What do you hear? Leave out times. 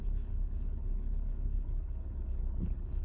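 Inside a car's cabin: steady low engine and road rumble of a car moving slowly through a parking manoeuvre.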